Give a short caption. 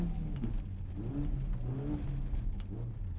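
Onboard sound of a competition car's engine driven hard on a gravel course.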